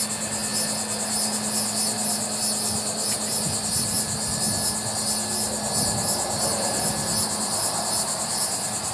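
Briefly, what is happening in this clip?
Insects keep up a dense, fast-pulsing high buzz.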